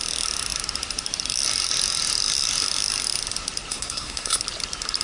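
Spinning reel being cranked to wind in a small fish on a bent rod, giving a fast, even run of light mechanical clicks.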